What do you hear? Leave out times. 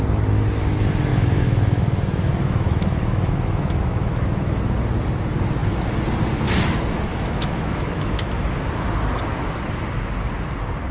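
Steady low rumble of road traffic.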